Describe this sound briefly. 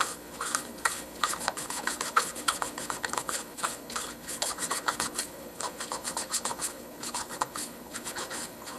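Paper towel rubbed hard back and forth over a small paper-covered miniature toolbox, a quick irregular run of scratchy strokes. It is burnishing oil paint over a Mod Podge finish into a greasy stain.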